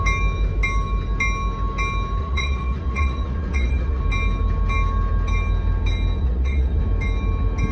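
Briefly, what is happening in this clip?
Diesel-electric locomotive rumbling deeply as it rolls slowly.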